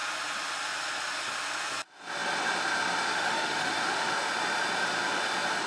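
Electric motor and chain-and-sprocket gearhead of a homemade milling machine running steadily: an even whir with a faint whine. It runs smoothly without vibration now that the primary drive gear has been replaced by a chain. There is a brief break about two seconds in, after which it runs on slightly louder.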